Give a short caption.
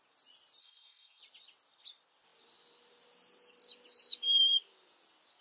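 Wild songbirds singing and chirping, with several fast trilled phrases spread through, some ending in a falling note.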